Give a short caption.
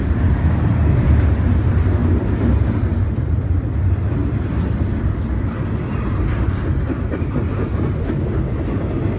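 Double-stack intermodal freight cars of a CSX train rolling past: a steady, loud rumble of steel wheels on rail, with a few sharp clanks and brief squeals along the way.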